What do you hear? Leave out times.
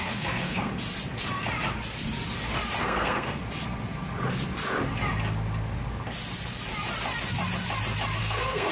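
Airless paint sprayer spraying through a gun on an extension pole.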